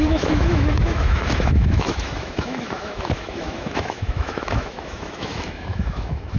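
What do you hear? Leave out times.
Footsteps crunching on packed snow as people hike down a trail, an irregular run of steps, with indistinct talking in between.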